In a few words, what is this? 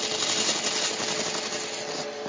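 band saw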